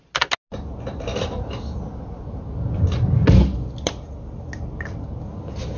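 Small clicks and knocks from an orange felt-tip pen and a book being handled at a desk, with one louder knock about three seconds in and scattered lighter ticks after it.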